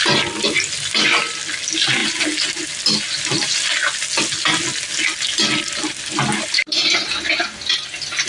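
Anchovies, shallots and green chilli sizzling in hot oil in a wok, with a slotted spatula scraping and stirring against the wok in quick, repeated strokes.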